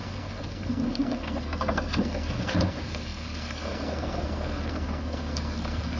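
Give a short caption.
Heavy diesel construction machinery running with a steady low drone while big stones crash and clatter as they are dumped and pushed, giving many sharp knocks throughout.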